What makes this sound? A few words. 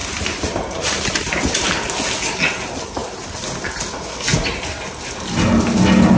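pig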